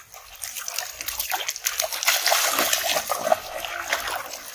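Water splashing and trickling as a triangular push net is worked and lifted through shallow muddy water, with a dense crackle of many small splashes.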